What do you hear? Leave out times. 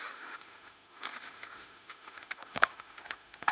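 A paper takeaway bag being handled right against the camera's microphone.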